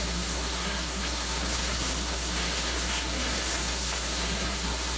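Steady electrical mains hum, with a few faint, brief ticks.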